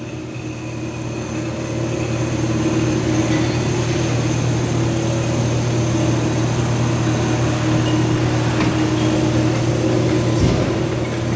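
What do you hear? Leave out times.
CNC mandrel tube bender running its program on a seat-back frame tube.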